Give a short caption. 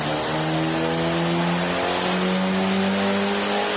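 Ford Escort RS Cosworth's big-turbo 2.0-litre Cosworth YB four-cylinder at full throttle on a four-wheel-drive rolling road.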